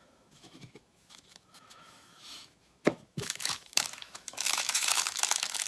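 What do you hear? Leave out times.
A few sharp clicks as baseball cards are set down on stacks on a table.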